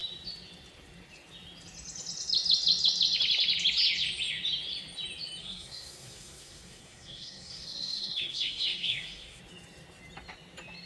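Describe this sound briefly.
Birds chirping and trilling in quick repeated notes, on and off throughout.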